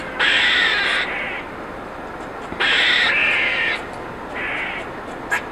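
A run of harsh cawing calls, each under a second long and a second or two apart, over a quiet background.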